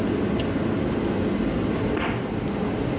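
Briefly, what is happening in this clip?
Metal combination wrenches clinking against each other as they are picked through on a wooden workbench.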